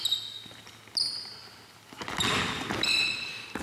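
Basketball being dribbled on a hardwood gym floor, with sneakers squeaking sharply several times as the players move. It gets busier and louder from about halfway through.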